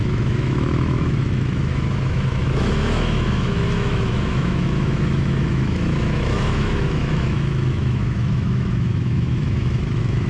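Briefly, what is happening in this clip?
Quad bike (ATV) engine running off-road, its pitch rising and falling with the throttle.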